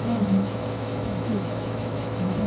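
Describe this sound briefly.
Steady chorus of insects, a constant shrill hiss that does not let up.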